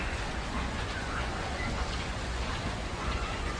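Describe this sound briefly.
Eating sounds: fingers mashing and mixing soft, wet rice on steel plates and mouths chewing it, a wet crackling over a steady background hiss.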